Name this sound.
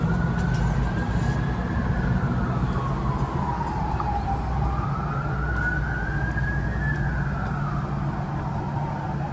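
siren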